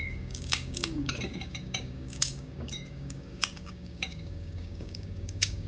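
A cooked chestnut's brittle shell being cracked and peeled off by hand: irregular sharp crackles and snaps, the loudest about two seconds in.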